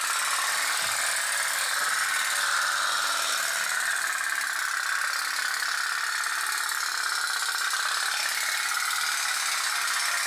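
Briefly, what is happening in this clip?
A tin candle-powered pop-pop boat running: its boiler makes a steady popping rattle as it pulses water in and out of its exhaust tubes and drives the boat along.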